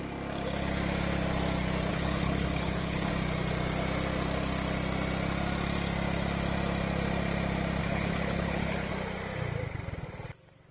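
Small motorcycle engine running steadily under load while its rear tyre spins a tube-well pump's drive pulley by friction. It gets louder about half a second in, wavers near the end, then cuts off suddenly.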